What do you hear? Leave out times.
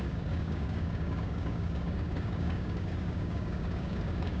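A motorcycle engine idling steadily close by.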